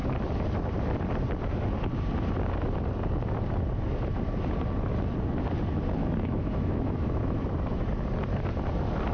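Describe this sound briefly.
A 25 hp outboard motor running hard at high throttle, pushing a jon boat on plane on a stainless steel prop, with heavy wind buffeting the microphone and water rushing past the hull. The prop overloads the engine, holding it about 500 RPM lower than the aluminum prop did.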